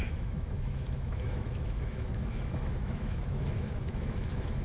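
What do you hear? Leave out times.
Wind noise on a bike-mounted GoPro's microphone while cycling, with a steady low rumble and a few sharp clicks scattered through.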